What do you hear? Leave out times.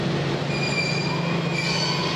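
WMATA Metrorail subway train pulling out of an underground station.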